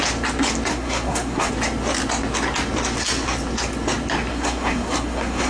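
A person chewing food with small wet mouth clicks, about three or four a second, uneven and faint.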